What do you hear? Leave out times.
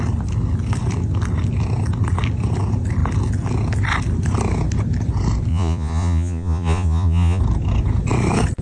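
Domestic cat purring steadily close by.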